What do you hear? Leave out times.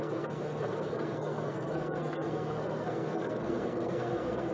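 Steady engine hum and tyre noise heard from inside a car's cabin while cruising at a constant speed, with a few faint clicks early on.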